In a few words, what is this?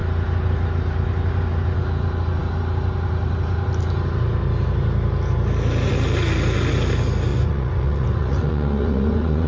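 machine hum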